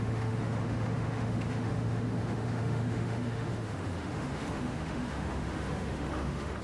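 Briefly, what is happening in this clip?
Railway rotary snowplow working through deep snow: a steady engine hum under the hiss of snow being thrown.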